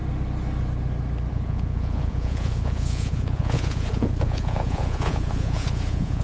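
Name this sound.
car engine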